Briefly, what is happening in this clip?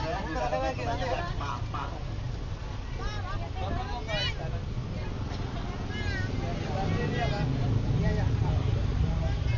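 Low engine and road rumble of an open-sided park tour bus driving along, heard from on board.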